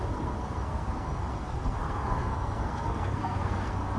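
Steady wind rumble on the microphone, mixed with the even rush of river water lapping at a muddy shore.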